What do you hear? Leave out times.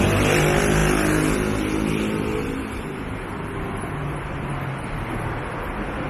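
A motor vehicle passing on a city street over steady traffic noise.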